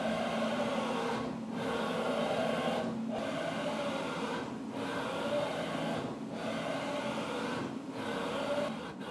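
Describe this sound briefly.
CNC vertical machining center moving a marker in raster passes across paper.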